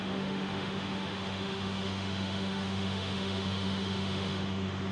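Palembang LRT train standing at the platform with its doors shut, giving a steady low electrical hum over the even hiss of its ventilation and air conditioning.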